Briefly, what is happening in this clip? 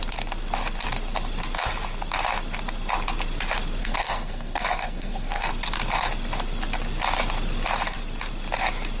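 Plastic face-turning octahedron puzzle being turned by hand: quick clicks and rattles of its layers snapping round, in short irregular runs with brief pauses between.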